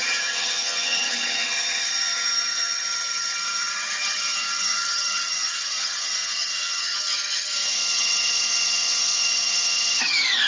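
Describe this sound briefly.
Homemade table saw running, its blade driven by the motor unit from a Scheppach chop saw: a steady whine with many tones.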